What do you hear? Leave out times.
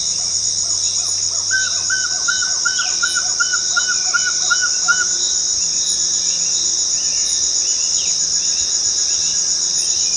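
A steady, high-pitched insect chorus.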